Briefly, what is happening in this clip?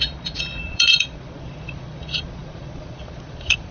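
Small clinks and taps of a little metal bell and glass wind-chime parts being handled.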